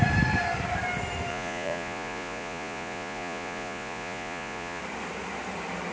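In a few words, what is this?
rooster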